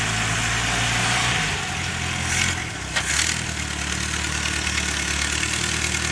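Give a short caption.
GAZ-69 jeep's four-cylinder flathead petrol engine running at low speed, its revs rising and falling several times as it creeps across rough ground.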